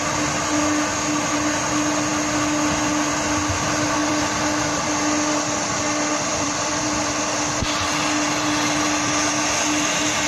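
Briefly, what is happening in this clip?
Both spindles of a double-head CNC wood router running and cutting pockets in a wood panel: a steady spindle hum under the hiss of the bits in the wood.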